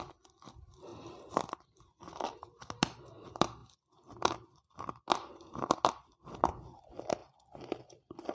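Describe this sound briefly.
Wet slate pencils bitten and chewed right at a lapel microphone held to the mouth.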